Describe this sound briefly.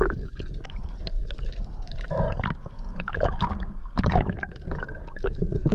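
Muffled underwater sound picked up through a camera housing: many irregular clicks and crackles over a low water rumble.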